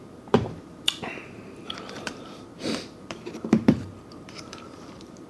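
Close-miked eating and drinking: a few sharp clicks and taps as a drink can, a plastic fork and chopsticks knock against foam and foil takeout containers, with a quick cluster of clicks past four seconds and a short rustle just before it.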